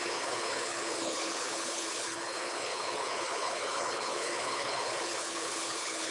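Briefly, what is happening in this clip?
Bandsaw running with a steady hum while its worn blade cuts into the plastic case of a 6-volt lantern battery.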